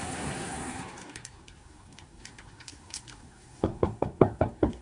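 Rapid knocking on a bathroom door: about six sharp knocks in just over a second, near the end.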